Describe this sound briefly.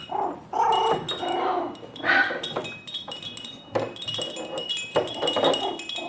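Seven-week-old poodle puppy making repeated short play vocalizations while tugging at a hanging baby toy, which jingles and rings steadily with scattered knocks and rattles.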